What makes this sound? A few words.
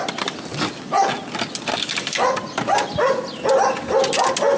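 dog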